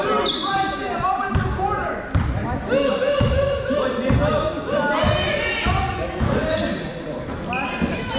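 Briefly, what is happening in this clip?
A basketball is dribbled on a gym floor.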